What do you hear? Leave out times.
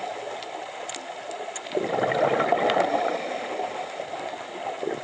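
Scuba regulator exhaust bubbles heard underwater.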